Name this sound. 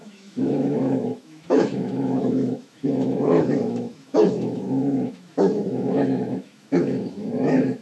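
dog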